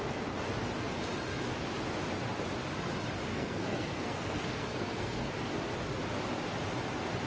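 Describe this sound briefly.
Steady, even noise of fish-processing machinery, conveyors and running water on a factory ship's processing deck.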